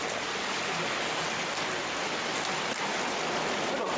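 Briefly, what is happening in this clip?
Steady rushing hiss of water.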